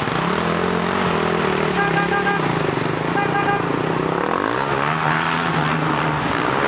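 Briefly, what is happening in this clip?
Steady traffic at a wet road junction: engine hum and tyre hiss.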